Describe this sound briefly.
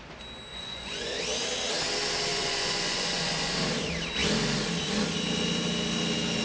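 Drill spinning a 1-1/4-inch hole saw as it cuts into a stainless steel sink deck: the motor runs steadily under load.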